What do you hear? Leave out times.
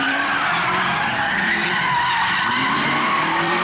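Drift cars sliding around a track: their engines rev up and down again and again as the drivers hold the slides, with the tyres skidding and squealing.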